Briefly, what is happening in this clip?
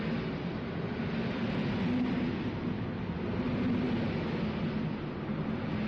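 A passenger multiple-unit train passing close by along the platform, its wheels rumbling on the rails under a loud rushing noise.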